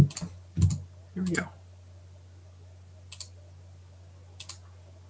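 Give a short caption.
Computer keyboard typing.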